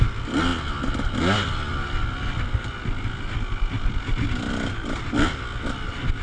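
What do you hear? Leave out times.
Dirt bike engine heard from an on-board camera, revving up and down as it rides a small track.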